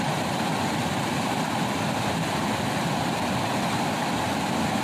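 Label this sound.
river, bell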